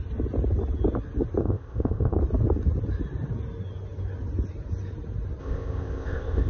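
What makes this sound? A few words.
wind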